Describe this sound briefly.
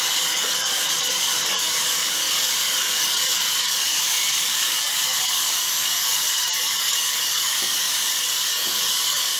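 Electric band saw running steadily while its blade cuts through timber.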